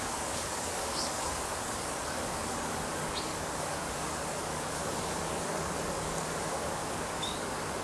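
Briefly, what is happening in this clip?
Steady outdoor background hiss.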